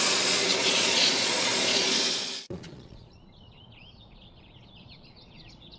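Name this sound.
pressure washer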